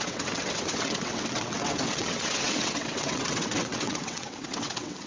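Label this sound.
pigeon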